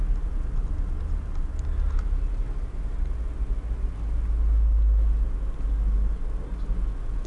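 A low, steady rumble that swells for a second or two around the middle, with a couple of faint ticks about one and a half seconds in.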